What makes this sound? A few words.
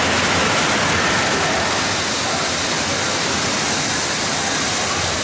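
rushing water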